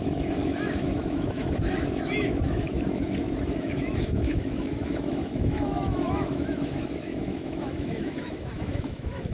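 Steady droning rumble of wind buffeting the microphone and a crowd of voices, with scattered distant shouts.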